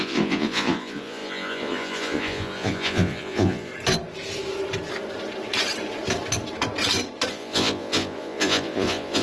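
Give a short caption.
Scattered knocks and clatter at a kitchen sink.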